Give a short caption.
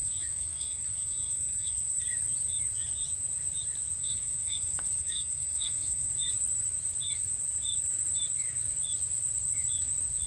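Steady high-pitched insect drone.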